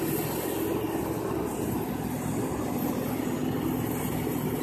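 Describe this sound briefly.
Boeing 777-300ER airliner being pushed back by a tow tug: a steady, loud mechanical drone with a low hum and a high whine.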